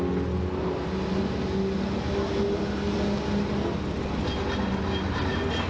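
Car engines running at steady low revs over a deep rumble, their held tones shifting in pitch about half a second in.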